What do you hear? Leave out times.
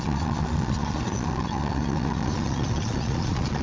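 Crawler bulldozer working: its diesel engine running steadily under load, with the clatter of its steel tracks as it moves over the earth.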